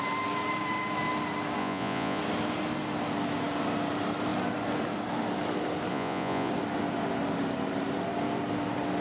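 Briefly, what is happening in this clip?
Dozens of cars doing a mass burnout together: many engines held at high revs with their rear tyres spinning in smoke, merging into a loud, steady roar with several held pitches.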